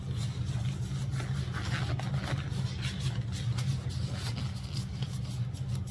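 Soft rustling and handling noises, with a steady low hum underneath.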